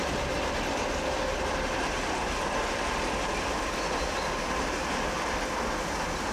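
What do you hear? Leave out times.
Diesel locomotive running on its own along the station tracks: a steady rail and engine noise with a held high whine over it.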